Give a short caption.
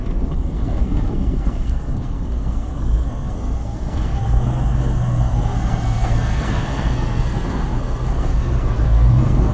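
Vehicle engines running at low speed as a car and motorcycles crawl over a rutted, muddy dirt road, over a constant low rumble.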